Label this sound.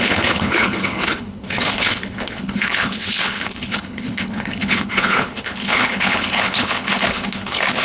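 plastic wrapper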